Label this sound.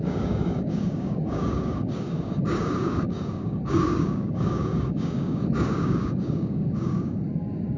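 breathing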